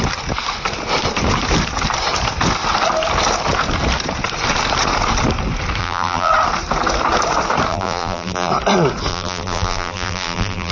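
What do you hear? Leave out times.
Mountain bike riding fast down a dirt forest trail: tyres rolling over dirt and roots with frequent sharp knocks and rattles from the bike, over a steady low rumble.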